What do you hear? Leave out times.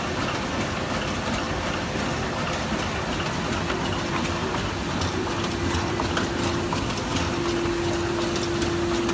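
Smyth Freccia 150 L book-sewing machine running: a fast, steady mechanical clatter of its sewing and feeding mechanism.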